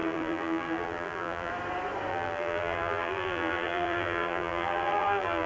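Engines of 500cc Grand Prix racing motorcycles running at high revs through a corner. The engine note rises and falls in pitch as the riders work the throttle.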